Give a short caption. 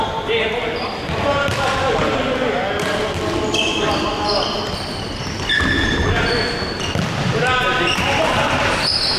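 Indoor futsal play in a reverberant sports hall: players shouting to each other, the ball being kicked and bouncing on the wooden floor, and shoes squeaking on the court.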